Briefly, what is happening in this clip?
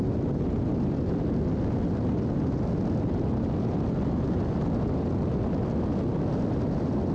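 Caterham 420R's Ford Duratec four-cylinder engine at racing speed, heard from the open cockpit with heavy wind noise on the camera microphone.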